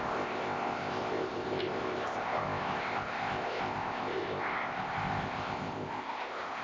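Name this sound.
road traffic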